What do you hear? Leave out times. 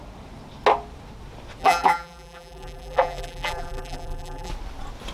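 A handful of sharp metal clinks and knocks from a hand trowel and other tools.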